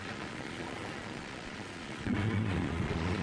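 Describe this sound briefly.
Outdoor ski-slope ambience: faint, indistinct voices over a noisy background.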